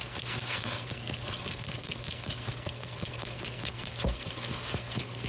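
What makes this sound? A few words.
hand tapping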